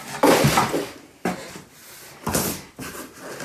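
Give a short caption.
Cardboard boxes handled on a table: four separate knocks and bumps as they are set down and moved.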